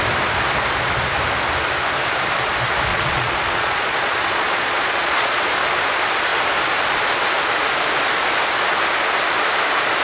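Steady, even rushing hiss, with a low hum underneath that fades out about halfway through.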